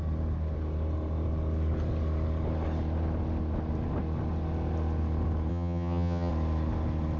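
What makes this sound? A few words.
boat engine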